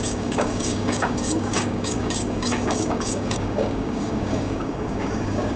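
A chef's knife is honed on a sharpening steel in quick metallic scraping strokes, about five a second, for about four seconds. Then come a few softer cuts of the knife through a peeled apple onto a plastic chopping board. A steady low hum runs underneath.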